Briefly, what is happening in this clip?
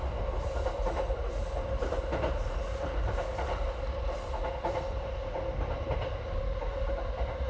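Battery-powered toy train running around a plastic track: a steady electric motor whine with a continuous clatter of its wheels over the track.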